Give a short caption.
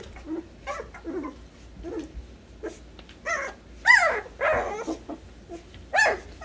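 Young poodle puppies whimpering and yelping: a string of short, high cries that slide down in pitch.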